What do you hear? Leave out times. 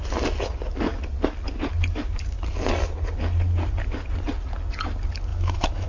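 Close-miked biting, crunching and chewing of crisp black sesame taosu cookies, some of them dipped in coconut milk, with irregular crunches throughout. A steady low hum runs underneath.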